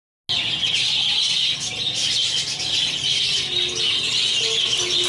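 A large flock of budgerigars chattering and warbling together, with wings fluttering; it cuts in suddenly about half a second in.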